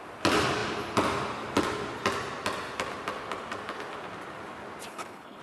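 A basketball dropped on a hard tiled floor, bouncing freely and settling: one loud first bounce, then about ten bounces coming ever faster and fainter until it rolls to rest, each echoing in the hall.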